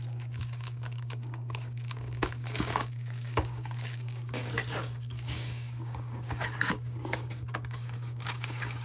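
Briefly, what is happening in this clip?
Plastic shrink wrap crinkling and tearing as it is peeled off a Topps Triple Threads mini box of trading cards, with scrapes and taps of the cardboard box being opened, over a steady low hum.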